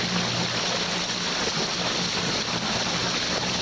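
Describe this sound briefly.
Small motorboat's engine running steadily under way, over the rush of water and wind.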